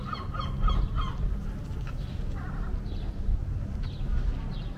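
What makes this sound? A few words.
bird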